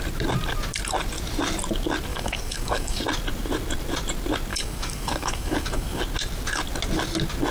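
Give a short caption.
Chewing and crunching of boiled egg and broccoli, close to the microphone, with many short sharp mouth clicks and smacks.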